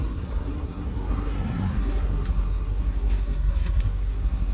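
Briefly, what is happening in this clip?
Car engine idling, heard from inside the cabin as a steady low rumble.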